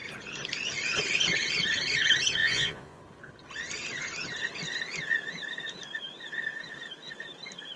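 Spinning reel being cranked to reel in the line: a high whirring of the reel's gears in two spells, with a short break about two and a half seconds in, its pitch wavering with the turns of the handle.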